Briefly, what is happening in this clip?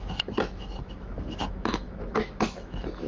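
Bar wrench tightening down the bar nut of an electric chainsaw: a string of irregular metal clicks and scrapes as the wrench is turned and refitted on the nut.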